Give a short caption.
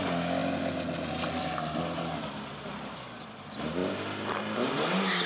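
Lada sedan drifting in circles: the engine revs up and down again and again while the rear tyres squeal and screech on the asphalt.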